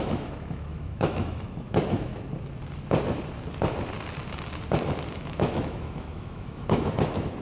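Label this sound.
fireworks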